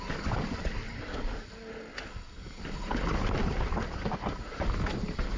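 Mountain bike rattling and knocking as it is ridden down a rough technical trail: a dense, irregular clatter of knocks and clicks over a low rumble, getting busier and louder about three seconds in.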